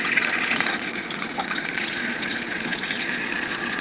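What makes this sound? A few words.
pouring water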